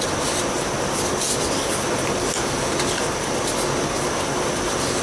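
Light handling of thin cardboard game cards: soft rustles and taps as cards are lifted off a small stack and laid down on a wooden table, with one sharper tick about two and a half seconds in, over a steady faint hiss.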